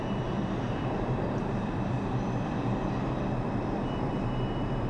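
New York City subway train rumbling steadily at the platform, with faint thin high tones over it.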